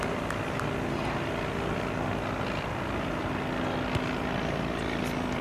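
A steady mechanical hum holding several even pitches over a low rumble, with a few faint ticks.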